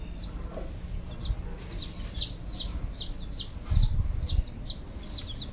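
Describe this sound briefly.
Young poultry peeping.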